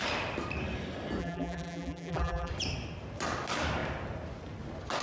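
Badminton rackets striking shuttlecocks: about four sharp cracks that echo around a large gym hall, two of them close together midway. Low thuds of feet landing on the wooden court and a short sneaker squeak come in between.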